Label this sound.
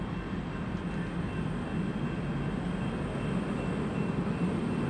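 train whistle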